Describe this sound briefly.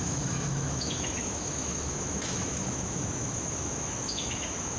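A steady, high-pitched insect chorus: one unbroken drone, with a few faint short clicks.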